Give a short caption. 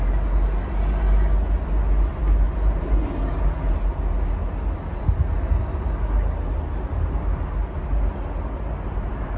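Steady road traffic noise from a busy multi-lane road below: cars, vans and trucks passing continuously as a constant wash of tyre and engine noise with a heavy low rumble.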